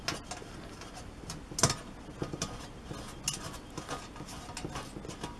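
Scattered faint clicks and ticks of a small nut being spun by hand onto a bolt through a shovel's metal blade and wooden handle, with a sharper click about one and a half seconds in.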